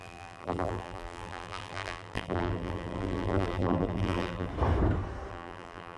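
Running sound of an Eidan 6000 series commuter train: a steady low rumble broken by several clunks and rumbles from the wheels and running gear, with a sharp click nearly two and a half seconds in.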